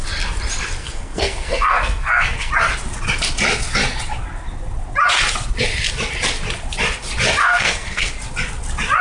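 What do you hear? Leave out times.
An American Staffordshire terrier giving repeated short barks and yips as it runs about, over a steady low rumble.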